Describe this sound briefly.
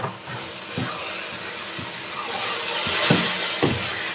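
Wooden spoon knocking and scraping against a steel pot while sugar is stirred into grated carrot halwa.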